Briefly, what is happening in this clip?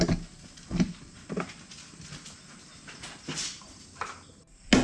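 Tools and a caulking gun being handled on a wooden workbench: a run of separate knocks and clicks.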